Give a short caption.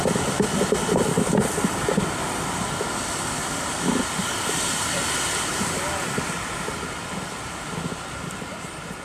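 Busy city street ambience: a steady hum of distant traffic and crowd, with passers-by talking.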